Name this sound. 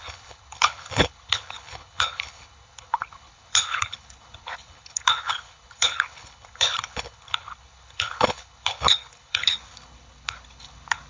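spoon in bowl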